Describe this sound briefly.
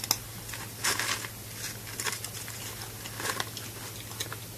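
A cat crunching dry Greenies cat treats.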